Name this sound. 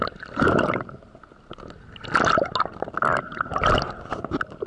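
water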